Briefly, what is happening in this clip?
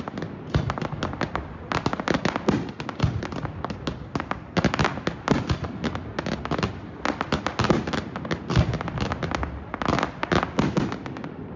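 Fireworks show in a dense barrage.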